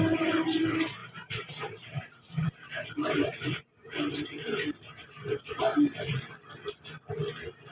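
A voice holding one steady note stops about a second in. After that comes faint, irregular trickling and splashing of starch water draining in a thin stream from a tilted aluminium pot of boiled rice, strained through a cloth.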